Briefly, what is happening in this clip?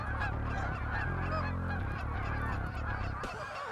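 A large flock of wild geese calling overhead: a dense, continuous chorus of many overlapping honks that never lets up.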